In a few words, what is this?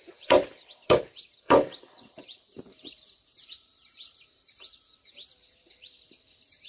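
machete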